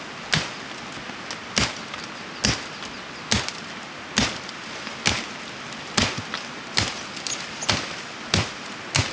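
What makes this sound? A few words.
chopping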